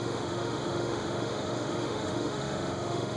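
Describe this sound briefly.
Snapper riding mower's 12 hp Briggs & Stratton I/C engine running steadily.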